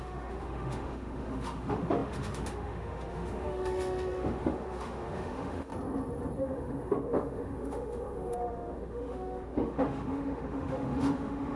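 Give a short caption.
HB-E300 series hybrid railcar running, heard from inside the car.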